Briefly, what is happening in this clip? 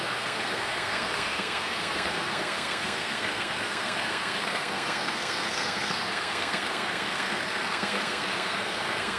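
Small spring-fed cascade of water pouring out of a cave and over rocks into a pool, making a steady, even rush and splash.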